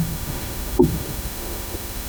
Asker, Norway, contact mic on pole base